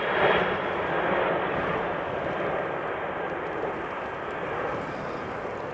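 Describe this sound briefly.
Boeing 747's four jet engines at take-off power as the airliner rolls, lifts off and climbs away, with a steady high fan whine that slides slightly lower in pitch.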